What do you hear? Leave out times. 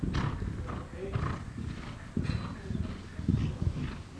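A horse cantering on sand arena footing in a show-jumping round: a steady run of hoofbeats.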